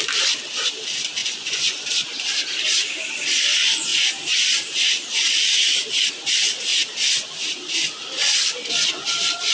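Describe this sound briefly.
A paintbrush scrubbing varnish onto a textured mortar faux-wood surface, in quick, repeated scratchy back-and-forth strokes.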